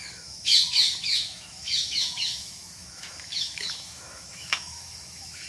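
Birds chirping in several short bursts of quick falling notes, with one sharp click about three-quarters of the way through.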